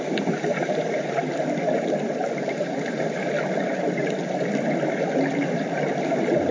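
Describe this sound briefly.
Muffled underwater reef ambience heard through a GoPro's waterproof housing: a steady wash of water noise with a few faint clicks.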